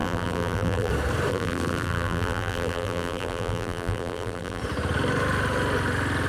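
Motorcycle engine running at low speed while riding, the engine note swelling about two seconds in, easing off, then picking up again after about five seconds.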